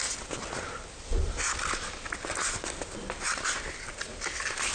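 Pages of a printed book being turned and handled: short papery flicks and rustles, with a dull handling thump about a second in.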